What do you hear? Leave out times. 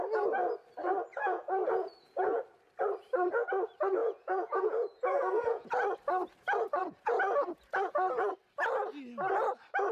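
Hunting hounds baying treed at the foot of a pine: rapid, overlapping barks with hardly a pause, the hounds' tree bark that signals their quarry, here a mountain lion, is up the tree.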